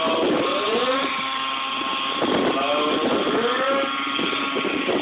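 Radio-controlled helicopter's engine and rotor blades running hard through 3D aerobatics, the pitch repeatedly rising and falling as the rotor is loaded and unloaded.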